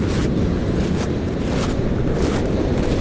chesil cove, Portland, Dorset, UK - walking on chesil beach